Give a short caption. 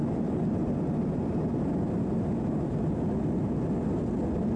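Steady low rumble inside the cabin of an Airbus A321 as it taxis, its jet engines running at taxi power.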